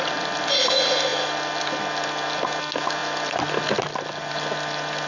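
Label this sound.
scuba bubbles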